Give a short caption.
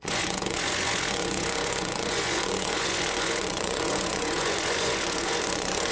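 Cordless impact wrench running the top mount nut down onto the stud of a new rear shock absorber. It starts with a few short trigger pulls.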